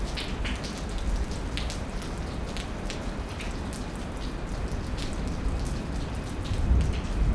Rain at Gairal FRH, Corbett Tiger Reserve
From the March-April 2009 Corbett Tiger Reserve field trip. Light rain and thunder on the banks of the Ramganga river.